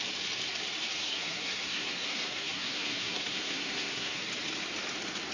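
OO gauge model train, a diesel locomotive hauling a long rake of TTA tank wagons, rolling steadily along the track. It makes a continuous whirr and rattle of wheels on rail, with faint ticks at the rail joints. It runs smoothly, with no sound of a derailment.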